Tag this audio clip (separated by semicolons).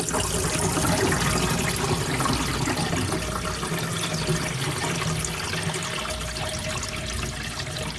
water; bathroom; faucet; running; sink; drain